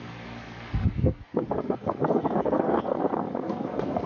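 Crackling, rustling handling noise on the microphone, starting with a thump about a second in and running dense and uneven after it, as the recording device moves close over the bedding.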